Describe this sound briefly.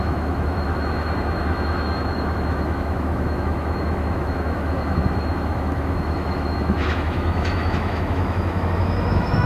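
EMD diesel locomotive running as it slowly approaches pulling freight cars.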